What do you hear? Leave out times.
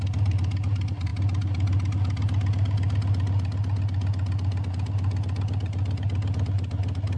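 A 2005 Harley-Davidson Sportster 883's air-cooled V-twin idling steadily through an aftermarket exhaust, with no revving.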